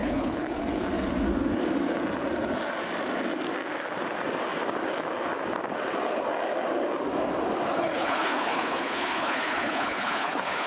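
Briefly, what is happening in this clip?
Single F135 turbofan of an F-35 Lightning II at high thrust as the jet rolls down the runway and lifts off.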